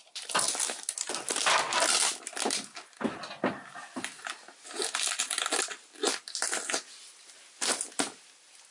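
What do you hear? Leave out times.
Red sheathing tape being pulled off the roll and torn, with plastic vapour-barrier sheeting crinkling under the hands, in a string of short noisy bursts with brief pauses.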